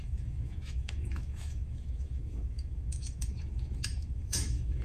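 Small metal gun parts being handled and fitted together as a Smith & Wesson Response carbine's bolt and buffer assembly is reassembled. There are faint scattered clicks, with one sharper click about three-quarters of the way through.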